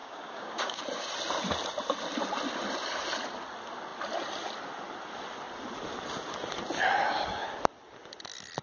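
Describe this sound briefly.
River water flowing and splashing against the bank, with irregular knocks and rustling from a hand-held phone microphone and wind.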